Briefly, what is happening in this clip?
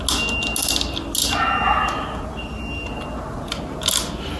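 Bicycle handlebar gear shifter clicking as its levers are worked through the gears: scattered ratchet clicks.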